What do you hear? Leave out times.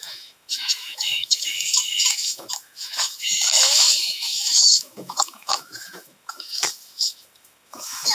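Sound track of an outdoor home video playing back: stretches of crackly hiss.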